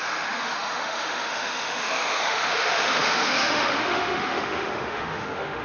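Turbine of a radio-controlled Skymaster A-4 Skyhawk model jet flying past. The rushing turbine sound swells to its loudest about three seconds in, with a high whistle falling in pitch as it passes, then fades.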